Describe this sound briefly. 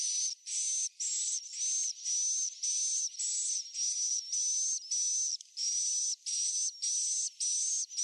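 Recorded swiftlet calls of the kind played to call swiftlets into a nesting house.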